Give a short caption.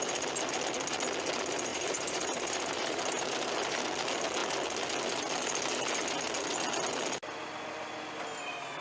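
Kenworth T440 feed mixer truck's diesel engine idling steadily.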